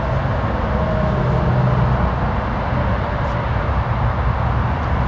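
Steady outdoor background noise: a low rumble with an even hiss over it and a few faint steady tones.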